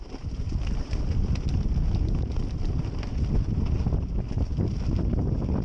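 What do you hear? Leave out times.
Wind buffeting the camera's microphone and tyres rumbling over a rough, muddy track as a Giant Anthem X full-suspension mountain bike descends fast.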